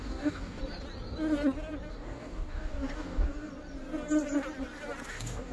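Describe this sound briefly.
Indian honeybees (Apis cerana indica) buzzing in a steady hum over an opened hive, the colony agitated by the disturbance. Light knocks of the wooden frames being shifted in the box.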